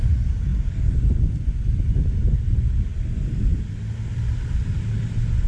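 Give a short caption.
Wind buffeting the microphone: a low, uneven rumble that rises and falls.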